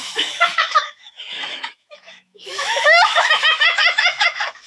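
A small group of people laughing hard in quick ha-ha-ha bursts: a short bout in the first second, then a longer fit of laughter from about three seconds in.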